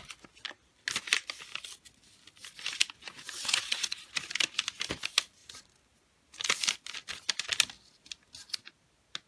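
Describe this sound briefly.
Wrapping paper rustling and crinkling as it is folded and its creases are pressed flat by hand, in irregular bursts with short pauses between.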